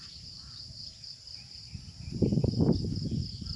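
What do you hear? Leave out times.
A steady chorus of insects with a fast, pulsing high trill.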